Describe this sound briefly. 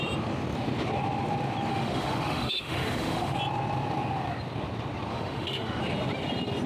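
Small motorcycle engine running steadily under way, amid dense street traffic of other motorbikes and an auto-rickshaw.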